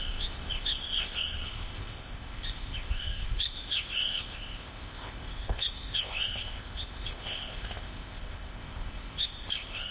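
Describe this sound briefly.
Many birds calling together: a dense chorus of short chirps and whistles that slide up and down in pitch.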